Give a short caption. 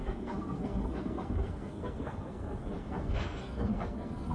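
Narrow-gauge saddle-tank steam locomotive and its carriages running past, a low rumble with wheels clicking over the rails.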